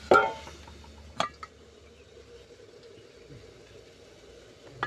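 Steel cookware clanking on a gas stove: a sharp metallic clank that rings briefly just after the start, a smaller ringing clank about a second later and a light clink near the end, over a steady low hum.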